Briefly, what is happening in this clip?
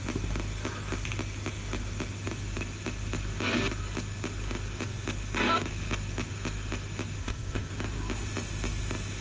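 Spirit box sweeping the AM band: a steady low hum and hiss of static, broken by three brief snatches of radio sound.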